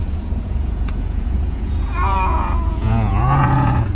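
Two roar-like calls, a higher one about two seconds in and a lower, wavering one in the last second, over the low hum of a car's engine heard from inside the cabin.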